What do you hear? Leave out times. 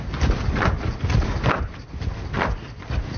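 Feet landing on the floor in a steady set of jumping jacks.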